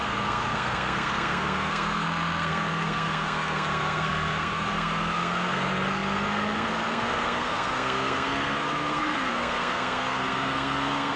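Sport motorcycle engine running under way, its pitch climbing slowly, then dropping suddenly about three-quarters of the way through and holding steady. Heavy wind rush on the bike-mounted microphone runs under it all.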